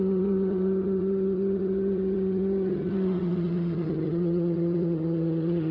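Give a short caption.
Kawasaki Ninja ZX-25R's 250 cc inline-four, on an open aftermarket exhaust with the dB killer out, running at part throttle. The engine note sinks slowly, stepping down at a couple of short breaks.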